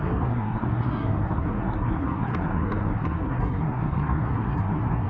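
Steady drone of road traffic, a continuous low rumble with a few faint ticks over it.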